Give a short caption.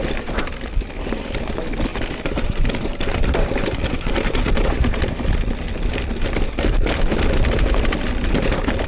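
Canyon electric mountain bike riding over a rough trail: the tyres crackle over dry leaves and loose stones, and the bike rattles with many small knocks over bumps, over a low rumble.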